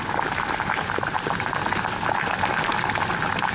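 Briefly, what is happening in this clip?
Liquid bubbling at the boil in a glass distillation flask heated from below.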